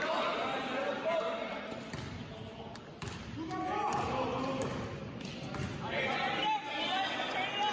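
A basketball bouncing on a gym floor during a game, with a few sharp knocks, under players and spectators calling out in an echoing hall.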